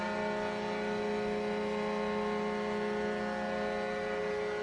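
Ice hockey goal horn blowing one long, steady blast, starting abruptly about a tenth of half a second in.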